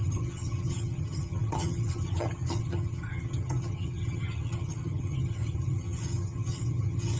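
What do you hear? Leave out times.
Wooden spatula stirring and scraping grated dried coconut around a pan as it roasts to a reddish brown, with occasional sharper knocks of the spatula against the pan. A steady low hum runs underneath.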